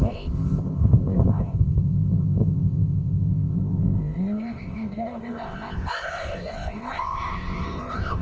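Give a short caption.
2017 Nissan 370Z's V6 engine revving up and down in repeated pulls while its tyres skid and squeal through drifts, heard from inside the cabin.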